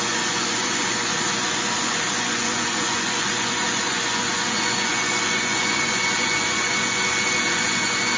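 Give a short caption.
Steady, even whir of a small electric motor running without change, with a faint fixed hum over it.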